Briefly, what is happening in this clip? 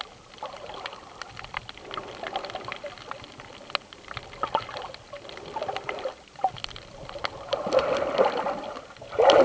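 Water sloshing and bubbling, heard from under the water: an irregular, muffled run of gurgles and splashes.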